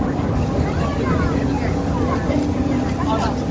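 Passenger ferry's engine running at a steady cruising drone, with a constant low hum, as the boat crosses the harbour.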